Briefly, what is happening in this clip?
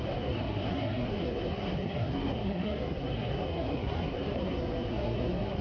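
A car engine accelerating hard on a drag-strip launch.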